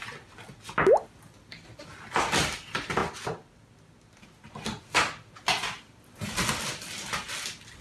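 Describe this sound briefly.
Irregular rustling and scraping of a cardboard box, packing paper and the branches of an artificial pine Christmas tree being handled and unpacked.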